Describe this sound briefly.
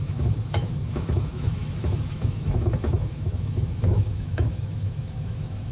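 Minced pork dry-frying in a nonstick frying pan, faintly sizzling as it is stirred and broken up with a silicone spatula, with scattered scrapes and taps of the spatula on the pan.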